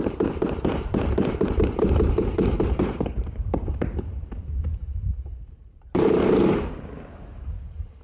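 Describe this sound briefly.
Riakeo Night Stalker compound firework cake, a 199-shot cake firing 20, 25 and 30 mm shells: a string of loud shots and bursts.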